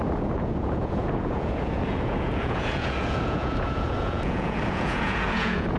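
Steady wind buffeting the action camera's microphone on a moving motorcycle, with the motorcycle's running and road noise underneath.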